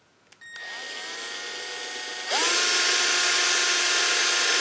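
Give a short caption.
Milwaukee cordless drill drilling a hole through the aluminium wing skin.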